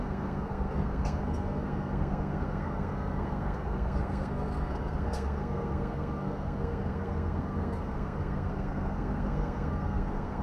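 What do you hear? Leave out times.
Cabin noise of a KAMAZ electric bus under way: a steady low rumble of tyres and road.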